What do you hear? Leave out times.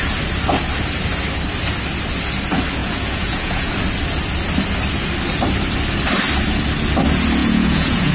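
Shop room ambience: a steady hiss with a constant high whine.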